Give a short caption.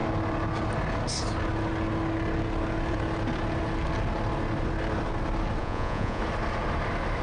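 Detroit Diesel 12V-71 two-stroke V12 running loaded at a steady freeway cruise through dual 6-inch straight stacks, a loud, even drone heard from inside a car following the truck, over road noise.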